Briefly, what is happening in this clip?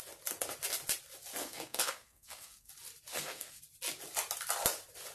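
Thin clear plastic machine bag crinkling and rustling in quick, irregular handfuls as it is worked over a tattoo machine and its grip.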